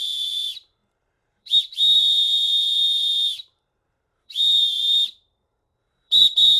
Sound effects > Objects / House appliances
A fox 40 whistle blowing.